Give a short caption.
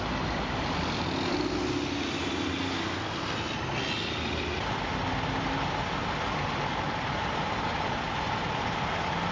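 Steady road traffic noise with heavy vehicle engines running, a dense continuous rumble.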